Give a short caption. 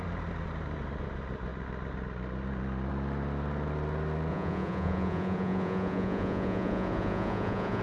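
Kawasaki ZX-10R's inline-four engine running under way over heavy wind rush.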